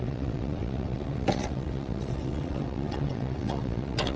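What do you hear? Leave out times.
Scattered sharp clicks of small parts being handled.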